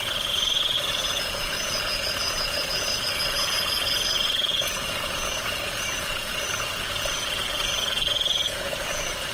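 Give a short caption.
Night-time animal calls.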